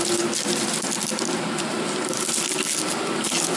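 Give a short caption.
Paper burger wrapper crinkling and crackling in several short bursts as it is handled, over a steady low hum.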